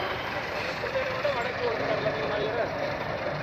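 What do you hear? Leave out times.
Farm tractor's diesel engine running steadily as it works a rear-mounted scraper box that pushes loose wheat straw up a heap.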